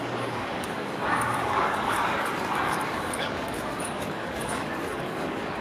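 A dog barking over the steady hubbub of a crowded hall, loudest between about one and two and a half seconds in.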